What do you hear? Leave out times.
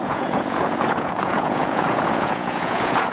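Wind rushing over the microphone while riding a moving motorcycle, with the motorcycle's engine running steadily underneath.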